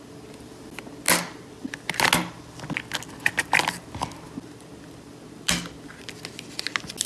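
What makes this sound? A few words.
plastic beads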